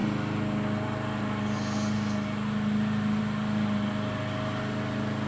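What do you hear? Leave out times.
A steady low mechanical hum with a few constant tones.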